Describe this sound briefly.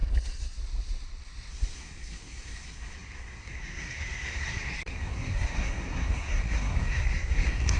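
Wind buffeting an action camera's microphone, with the hiss and splash of a kiteboard skimming over water.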